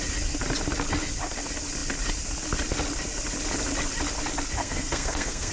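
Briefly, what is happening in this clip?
Nukeproof Scout 275 hardtail mountain bike ridden fast downhill on a dirt trail: a steady rumble of wind and tyre noise, broken by frequent quick knocks and rattles from the bike over bumps.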